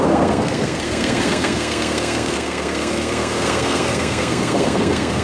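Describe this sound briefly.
A vehicle engine running steadily while under way, with wind noise on the microphone.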